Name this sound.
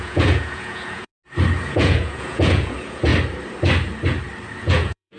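pot lid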